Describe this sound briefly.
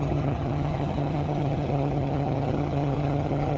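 Motorcycle engine running steadily under way.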